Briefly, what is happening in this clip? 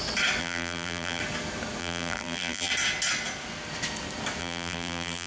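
Metal hardware clinking and scraping as bolts and washers are handled and a bolt is fitted by hand into a steel grille guard's mounting bracket.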